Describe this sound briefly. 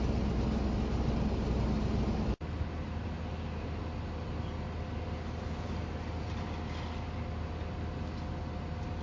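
Fire engine running steadily at close range, a deep, even hum.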